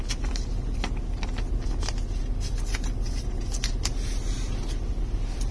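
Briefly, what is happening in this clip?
Thin clear plastic card sleeves crinkling and rustling as trading cards are slid into them, with many small scattered clicks over a steady low hum.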